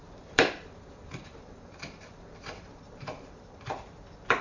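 Large kitchen knife chopping garlic on a wooden cutting board: seven knife strikes about two thirds of a second apart, the first and the last the loudest.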